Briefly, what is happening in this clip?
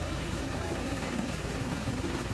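An old Vermeer stump grinder's engine running steadily.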